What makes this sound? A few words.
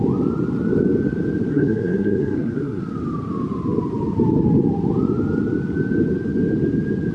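siren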